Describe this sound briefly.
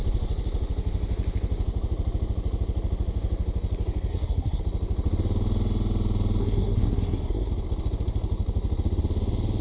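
Suzuki DR650's single-cylinder four-stroke engine running at low road speed, its pitch rising and falling a few times as the throttle opens and closes.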